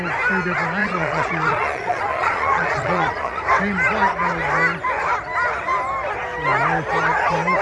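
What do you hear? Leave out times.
A chorus of many sled dogs barking over one another in a constant din, the excited noise of harnessed teams waiting at a race start.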